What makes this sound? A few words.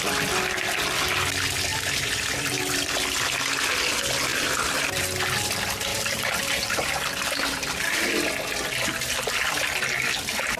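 running water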